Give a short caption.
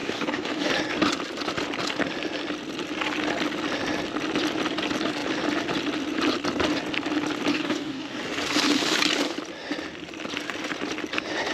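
Mountain bike riding a dirt trail: tyres rolling over the ground with a steady low hum and frequent rattles and knocks as the bike bumps over roots and rocks.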